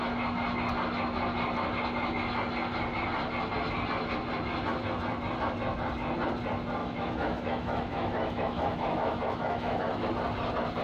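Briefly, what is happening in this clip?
Tinplate electric model trains running on three-rail metal track: a steady whir of motors and gears with rapid clicking of wheels over the rail joints.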